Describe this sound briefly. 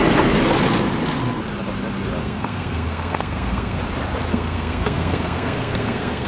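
Jeep SUV engines working under throttle as the vehicles crawl over rocks, the engine note rising and falling.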